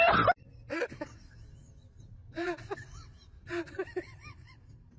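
Short bursts of a person's voice, giggling and exclaiming, over a low steady hum.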